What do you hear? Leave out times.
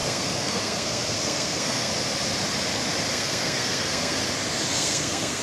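Muddy floodwater from an overflowing reservoir rushing and churning in a fast torrent: a steady, unbroken rushing of water.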